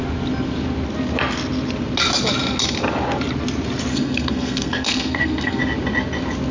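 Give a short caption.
Tableware clinking during a meal: spoons and chopsticks knocking against bowls in scattered strokes, over a steady low hum.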